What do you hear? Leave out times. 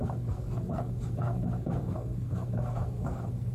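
Dry-erase marker writing capital letters on a whiteboard: a quick run of faint, short scratching strokes, one after another.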